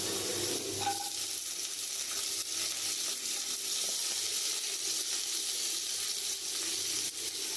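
Chopped garlic and sliced onions frying in hot oil in a nonstick kadai, a steady sizzle as the onions are pushed into the pan. A brief clink about half a second in.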